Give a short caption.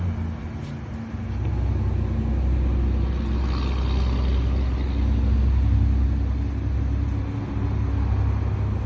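Hobart LXeR undercounter commercial dishwasher running a cycle.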